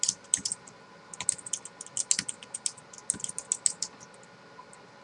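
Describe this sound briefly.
Typing on the chiclet keys of a Logitech K750 wireless solar keyboard.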